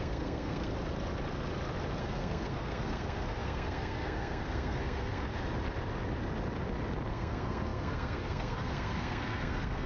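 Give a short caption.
Go-kart engine running at racing speed, its pitch rising and falling slowly as the kart speeds up and slows for corners, with wind rumbling over the microphone.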